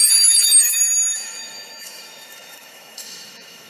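Altar bells rung at the elevation of the consecrated host: a bright, high ringing that dies away about one and a half seconds in.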